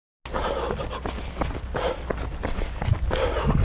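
Running footsteps on a paved road at about three strides a second, over a steady low rumble from the handheld camera being carried along. The sound starts about half a second in.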